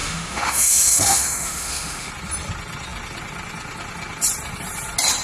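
Dump truck engine idling, with a loud hiss of released air about half a second in and two shorter hisses near the end.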